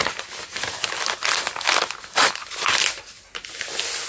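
Clear plastic pouch of an embroidery kit crinkling and rustling in irregular crackles as it is handled and opened by hand.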